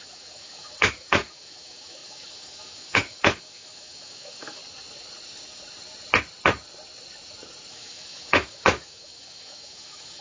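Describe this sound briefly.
Wooden mallet striking a metal chisel into a green bamboo pole to cut a hole.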